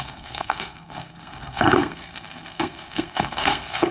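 Crinkling and rustling of packaging as a cardboard beauty box is handled, in irregular crackles with louder rustles about two seconds in and again near the end.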